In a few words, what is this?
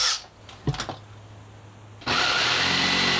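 jigsaw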